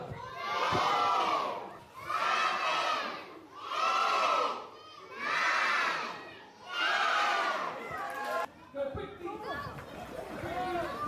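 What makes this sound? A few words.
children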